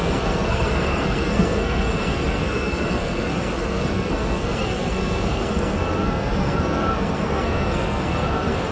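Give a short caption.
Aircraft engine noise: a turboprop airliner's twin engines on the takeoff roll.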